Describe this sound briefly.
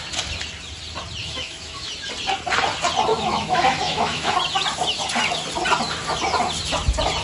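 A flock of Kadaknath and Aseel country chickens clucking, many short overlapping calls without pause.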